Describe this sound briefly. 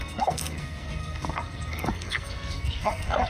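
A flock of hens clucking in short, scattered calls.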